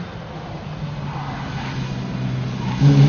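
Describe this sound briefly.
Historic rally cars, a Jaguar Mk2 saloon among them, driven hard through corners one after another, engines revving up and dropping back as they shift gears, with some tyre squeal.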